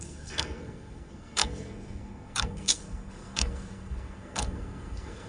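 Clock ticking steadily, about one tick a second. A low drone swells in near the end.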